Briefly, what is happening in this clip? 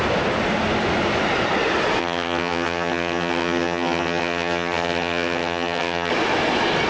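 Container freight train passing through the station at speed: a steady loud rumble and rattle of wagon wheels on the rails.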